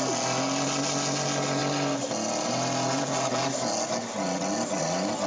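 Mercedes-Benz MB Trac turbo-diesel pulling tractor's engine running loud, with a high turbo whine that rises and then falls away about halfway through. In the second half the engine note swings up and down about once a second.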